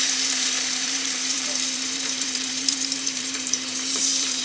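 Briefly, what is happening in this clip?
Masala-coated slices of elephant foot yam sizzling as they shallow-fry in hot oil.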